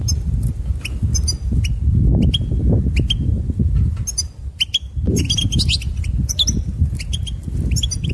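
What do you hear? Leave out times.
European goldfinch singing: a rapid, continuous twittering of high chirps, over an irregular low rumble.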